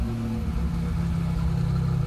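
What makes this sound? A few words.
car exhaust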